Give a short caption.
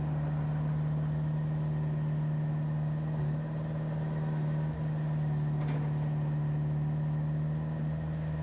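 Kubota compact excavator's diesel engine running with a steady hum, its hydraulics working as the machine swings and moves its boom and grapple.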